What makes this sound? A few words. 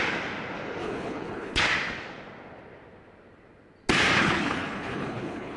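firework cake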